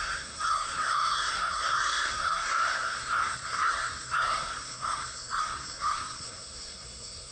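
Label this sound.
crow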